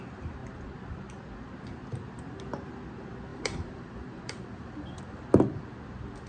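Eggs being tapped and cracked against a stainless steel pot: a few sharp clicks, the loudest about five and a half seconds in with a short metallic ring.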